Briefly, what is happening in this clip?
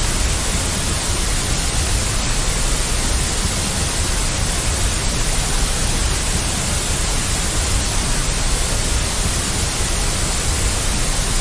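Steady white noise: an even, unchanging hiss.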